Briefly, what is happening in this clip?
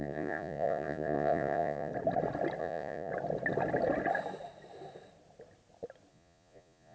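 Scuba diver's regulator exhausting bubbles underwater on each breath out.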